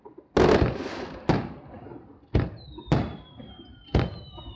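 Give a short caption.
Aerial fireworks shells bursting with sharp bangs.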